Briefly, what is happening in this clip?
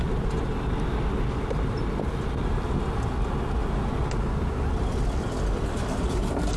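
Steady low rumble of street traffic.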